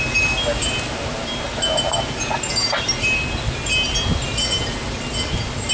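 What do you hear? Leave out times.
Wind chimes ringing on and off in the breeze: short, high metallic tones that come back at the same few pitches.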